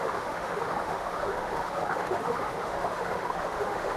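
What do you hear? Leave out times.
River water flowing over rocks: a steady, even rushing with no change in level.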